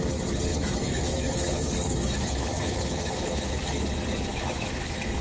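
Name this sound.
water flow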